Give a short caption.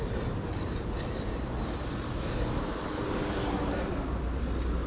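Steady wind and road noise from a bicycle ride along a city street, with car traffic running alongside.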